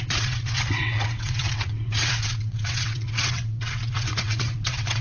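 Aluminium foil crinkling and rustling in a string of short, irregular crackles as hands fold and crimp it shut around a pan of ribs. A steady low hum runs underneath.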